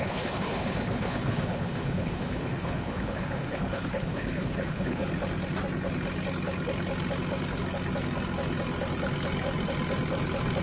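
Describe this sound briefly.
Large twin-cylinder stationary engine with hot-tube ignition being started on compressed air.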